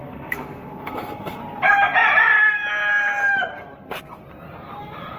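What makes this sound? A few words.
chicken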